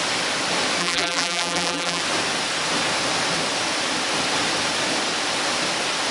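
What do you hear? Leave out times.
Waterfall falling into a rock pool: a steady, even rush of water.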